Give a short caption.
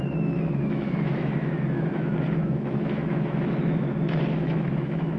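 Heavy bomber engines droning steadily on the soundtrack of WWII archive film, played through a hall's speakers, with several long whistles falling in pitch.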